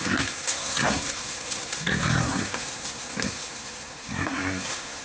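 An animal's short, low calls, about five in a row, with sharp clicks and rustles between them.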